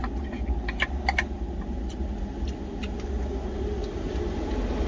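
Steady low hum of the idling truck heard inside the cab, with a few light clicks of a utensil against a food container in the first second or so.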